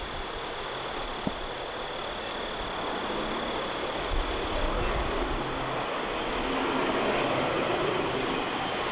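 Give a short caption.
Twin PT6A turboprops of a Beechcraft King Air 350 on approach.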